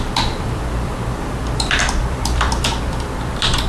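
A few scattered clicks from a computer keyboard and mouse, isolated strokes rather than continuous typing.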